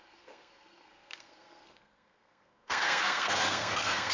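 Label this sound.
motorcycle engine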